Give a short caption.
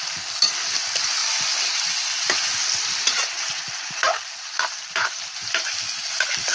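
Buffalo meat sizzling as it fries in oil in a metal karahi, a steady hiss. A metal spatula stirs it, knocking and scraping against the pan.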